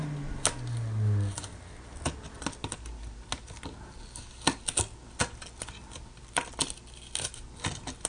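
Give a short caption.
Adhesive snap-dome membrane sheet being slowly peeled off a remote control's circuit board.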